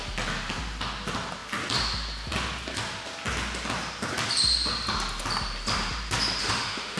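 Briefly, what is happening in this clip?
A basketball dribbled over and over on an indoor court floor, with short high sneaker squeaks as the players shuffle and cut side to side.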